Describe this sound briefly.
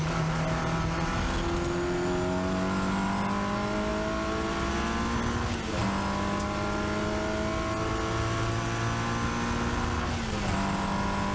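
Triumph Spitfire race car's four-cylinder engine under hard acceleration, heard on board: it revs up and shifts up several times with sharp drops in pitch.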